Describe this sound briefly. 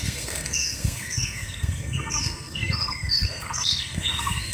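Birds calling outdoors.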